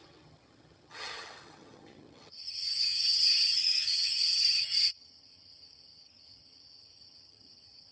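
Chorus of night crickets, loud and high-pitched, coming in about two seconds in after quiet room tone. It cuts off sharply a little past the middle, leaving a fainter, steady cricket chirring that carries on.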